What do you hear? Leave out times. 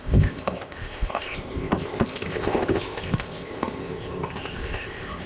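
A hooked jack thrashing at the surface beside a boat: irregular splashes and knocks.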